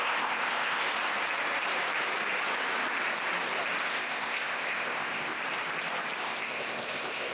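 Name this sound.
audience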